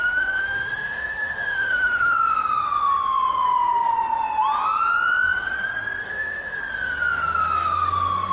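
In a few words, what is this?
fire engine siren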